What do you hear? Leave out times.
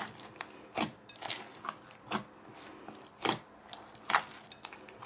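Hands kneading and squeezing glossy slime mixed with foam beads in a glass bowl.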